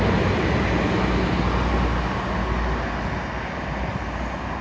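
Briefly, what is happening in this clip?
Red-and-white VIAS regional multiple-unit train running past on the tracks, with a steady low hum under the rumble of the wheels.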